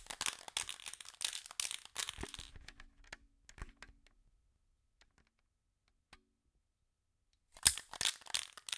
SPRAY NOISE
Sound of the shake of a spray can recorded with a Tascam DR 40
SPRAY, AEROSOL, CAN